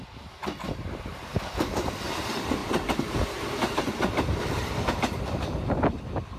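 Kotoden 1080-series electric train passing close by, its wheels clacking over the rail joints in irregular strikes over a steady rumble.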